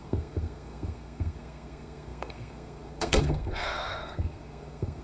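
Footsteps on a wooden floor, a soft low thump every half second or so, with one loud thud about three seconds in followed by a short rustle.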